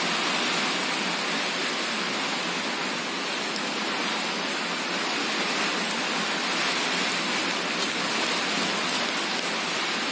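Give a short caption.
Steady, even hiss of background noise, rain-like and unchanging.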